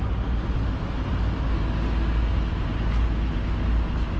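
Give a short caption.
Hyundai R300LC excavator's diesel engine running steadily under load as the boom and bucket swing.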